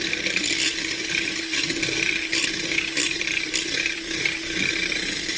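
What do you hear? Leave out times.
Electric hand mixer running steadily, its beaters whipping eggs in a glass bowl, with a steady motor whine and scattered clicks.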